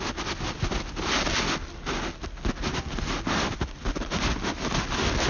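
Fingertips tapping a smartphone's touchscreen keyboard, picked up by the phone's own microphone: irregular soft taps, several a second, with rustling noise between them.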